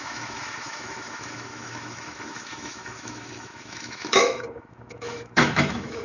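Hot water poured from a kettle into an aluminium pressure cooker over browned pork ribs, a steady stream for about four seconds, followed by two loud knocks as the kettle is put down on the stove.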